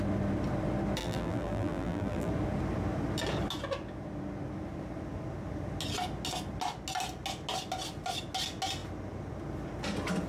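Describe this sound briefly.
Metal kitchen tongs clicking and clinking against bowls in short sharp taps.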